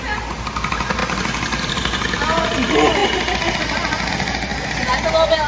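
Voices talking over a steady mechanical noise, with a short high whistle about two-thirds of the way through.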